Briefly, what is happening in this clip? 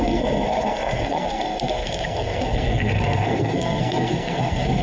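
Underwater sound of a scuba dive: a steady muffled rushing.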